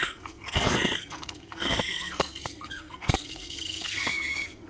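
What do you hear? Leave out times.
Recorded distress calls of a very young raccoon pup.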